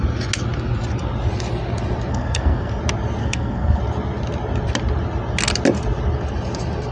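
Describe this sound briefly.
Scattered plastic clicks and rattles from a Transformers action figure being handled and its parts moved.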